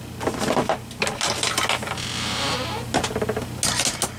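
Craft materials being handled on a tabletop: a string of light clicks and taps, with a short papery rustle about halfway through.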